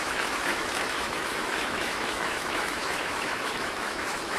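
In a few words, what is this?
applause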